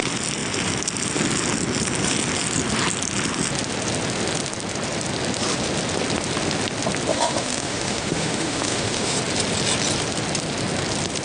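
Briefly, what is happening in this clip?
Butter and thin potato slices sizzling on a hot flat stone over a wood fire, the fire crackling and popping with sharp clicks.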